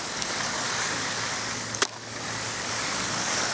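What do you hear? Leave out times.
Water washing in waves.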